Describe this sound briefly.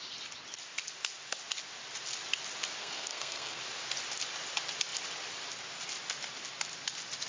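Hands working wet clay mud onto a lashed stick frame.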